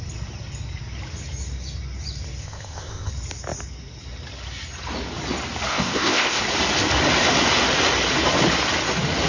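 Asian elephants splashing and churning muddy pond water. The splashing sets in about halfway through and grows louder.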